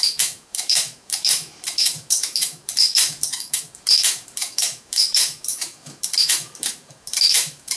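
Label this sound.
camera mount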